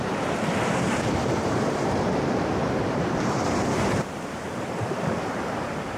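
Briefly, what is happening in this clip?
Ocean surf breaking and washing up a sandy beach, with wind rumbling on the microphone. The sound changes abruptly several times, at cuts in the recording.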